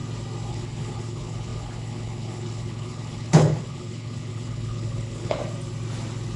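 A steady low hum, with a sharp knock of kitchenware about three and a half seconds in and a lighter knock about two seconds later.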